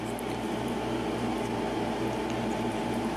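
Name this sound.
room hum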